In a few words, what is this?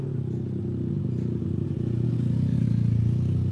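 vehicle engine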